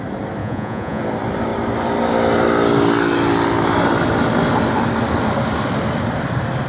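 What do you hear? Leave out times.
Siemens Combino Plus low-floor tram approaching and passing close by.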